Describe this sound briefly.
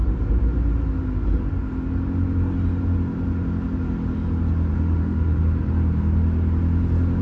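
Car engine and road rumble heard from inside the cabin while driving.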